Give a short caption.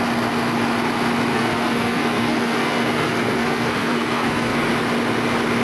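Fire-scene engine running steadily.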